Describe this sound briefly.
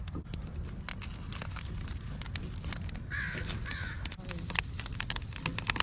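Wood fire crackling and popping in a steel park grill, with many sharp pops scattered throughout.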